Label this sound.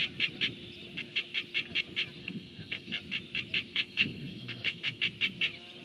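animal call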